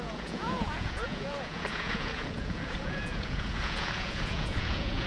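Skis sliding over groomed snow during a downhill run, with wind buffeting the camera microphone in a steady rushing noise.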